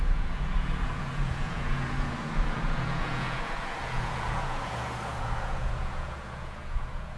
Rissen, Hamburg, Deutschland - Traffic
Traffic rushing in and out the city
Hamburg, Germany, 6 February 2016